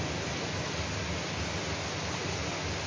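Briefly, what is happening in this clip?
Steady, even hiss of heavy rain falling.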